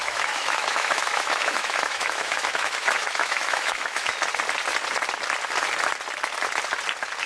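Audience applauding: many hands clapping in a dense, steady patter that eases slightly near the end.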